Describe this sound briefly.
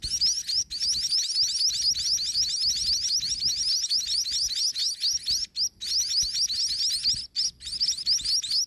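A brood of munia nestlings begging at the nest while the parent feeds them: a continuous chorus of rapid, high, thin chirps, broken by a few brief pauses.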